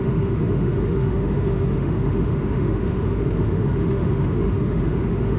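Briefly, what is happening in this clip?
Steady cabin noise inside an Airbus A220 in flight: a constant low rumble of airflow and its Pratt & Whitney geared turbofan engines, with a faint steady hum above it.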